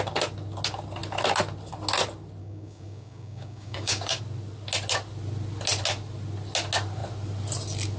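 Plastic plug being handled and pushed into a multi-socket power strip, with a few clattering clicks, then the strip's rocker switch clicked on and off four times, a pair of sharp clicks about once a second, switching the LED bulb in the newly wired lamp holder on and off as a test.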